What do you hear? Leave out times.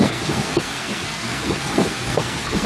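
Creek water rushing over rocks under the low rumble of a Toyota FJ Cruiser's V6 engine at crawling speed.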